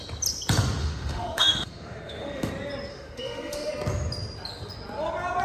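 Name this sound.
volleyball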